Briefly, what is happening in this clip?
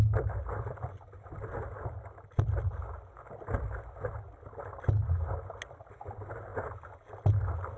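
Paddle strokes splashing and water slapping against a paddleboard, heard from a microphone on the board close to the water, with low thumps from wind buffeting the microphone.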